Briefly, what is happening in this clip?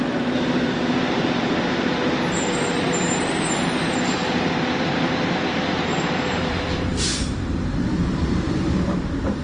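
Oshkosh Striker 1500 airport crash fire truck's diesel engine running steadily as it is driven slowly up onto a lowboy trailer.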